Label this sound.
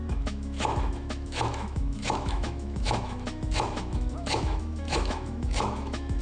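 knife chopping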